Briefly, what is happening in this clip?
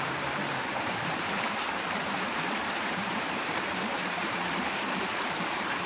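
A small forest stream running over rocks: an even, steady rush of water.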